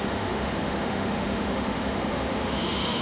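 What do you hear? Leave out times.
Broomwade diesel air compressor's Massey Ferguson 135 three-cylinder diesel engine idling steadily.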